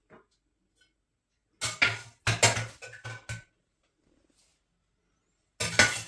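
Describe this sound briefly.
Metal slotted spoon knocking and scraping against a stainless steel cooking pot as meat is lifted out.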